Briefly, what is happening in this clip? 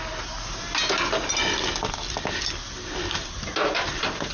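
Pieces of scrap metal being tossed by hand onto a scrap pile.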